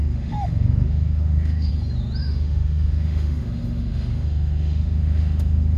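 Forest ambience over a steady low rumble. A bird gives a short whistled call of a few stepped notes about one and a half seconds in and again near the end, and a brief gliding call sounds about half a second in.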